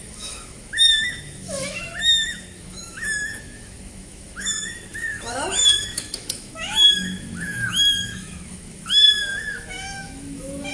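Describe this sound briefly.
Very young kittens mewing over and over.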